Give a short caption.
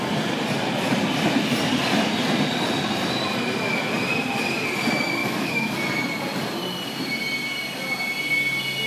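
ÖBB passenger coaches rolling past along the platform, their wheels rumbling on the rails.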